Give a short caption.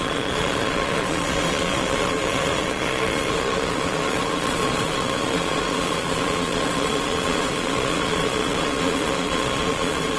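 Industrial air compressor machinery running: a loud, steady drone with several constant hum tones.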